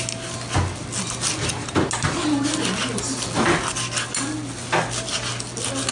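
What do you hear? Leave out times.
Knife slicing grilled beef on a wooden cutting board, with the meat held in metal tongs: irregular knocks and clicks of blade on board and metal on metal, over a low steady hum.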